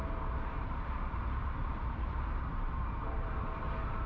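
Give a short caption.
Volkswagen Golf Mk2 being driven: a steady low rumble of engine and road noise.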